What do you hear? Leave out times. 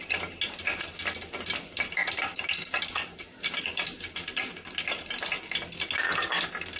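Whole spices (bay leaves, cinnamon, cumin seeds and black peppercorns) crackling and sizzling in hot oil in a nonstick frying pan.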